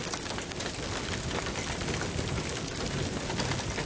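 Steady rain, a dense patter of many small ticks over a low rumble.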